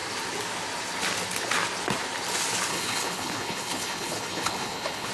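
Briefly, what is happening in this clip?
A stream running steadily over rocks.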